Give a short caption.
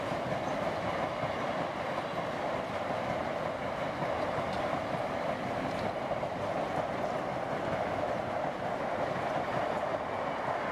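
Freight train of double-deck car-transporter wagons passing at speed, a continuous rumble and rattle of wheels on the rails.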